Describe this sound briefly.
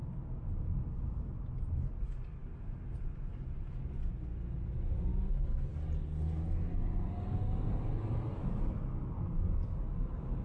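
A car driving, heard from inside: steady engine and road rumble, with the engine pitch rising a few times as it speeds up.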